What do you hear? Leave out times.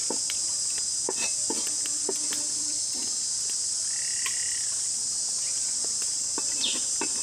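Cleaver slicing a lemongrass stalk on a wooden chopping board.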